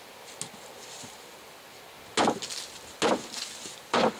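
A large hammer smashing apples one after another on a wooden plank: three heavy blows a little under a second apart, starting about halfway in, with a lighter knock just after the last.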